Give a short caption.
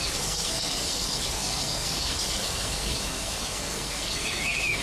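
Open-field ambience: small birds chirping on and off throughout over a steady high hiss.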